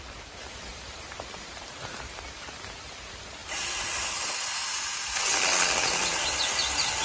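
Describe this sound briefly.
Rain falling on leaves and foliage.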